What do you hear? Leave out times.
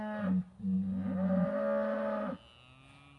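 British White cattle mooing over and over, about seven calls.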